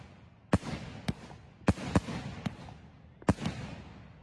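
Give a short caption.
Aerial fireworks finale.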